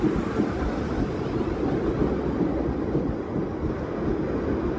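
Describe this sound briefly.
South Western Railway electric multiple-unit train running past close by along the platform.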